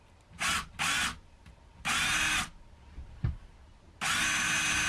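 Cordless drill with a 5/32-inch bit boring a pilot hole into a travel trailer's wall: several short trigger bursts to start the hole, then one longer steady run near the end.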